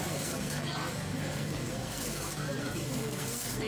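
Indistinct voices of people talking, over a steady low hum like an engine running.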